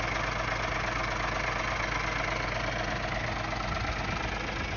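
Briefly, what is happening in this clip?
Scania R450's 13-litre straight-six diesel idling steadily.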